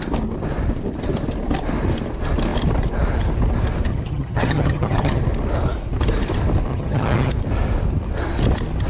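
Mountain bike riding fast down a dirt trail, heard from a camera on the rider: a steady rumble of wind and tyres with frequent rattles and clicks from the bike over bumps. The tyres cross a wooden boardwalk near the start.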